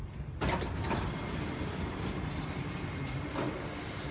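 Dubai Metro train at a station stop: a steady low rumble, then a sudden loud clunk about half a second in as the doors open, followed by a louder steady hiss with a faint high tone and a few lighter knocks.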